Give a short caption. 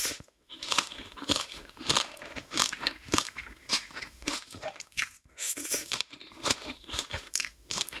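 Close-miked eating of Chapagetti instant black bean noodles.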